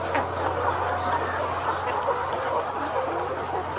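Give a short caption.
A large flock of caged brown layer pullets, about four months old and not yet laying, clucking and calling all together in a dense, overlapping chorus.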